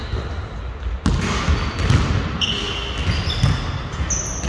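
Basketball being bounced on a hard court, with several short high squeaks of sneakers on the floor in the second half and one sharp bang a little over a second in.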